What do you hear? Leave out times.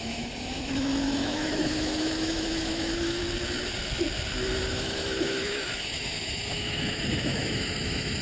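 Zip-line trolley pulleys running along the steel cable.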